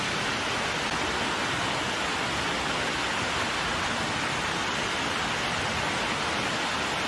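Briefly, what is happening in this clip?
Mountainside waterfall rushing steadily, an even, unbroken wash of falling water.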